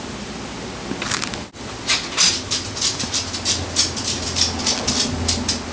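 Quick, irregular light clicks and ticks, a dozen or more over about four seconds, like small hard objects being tapped and handled.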